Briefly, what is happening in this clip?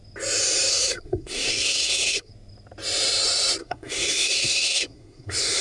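Barn owl nestlings screaming.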